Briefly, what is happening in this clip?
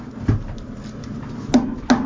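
Pliers gripping and pulling old staples out of wooden floor joists: irregular sharp clicks and knocks of metal on wood.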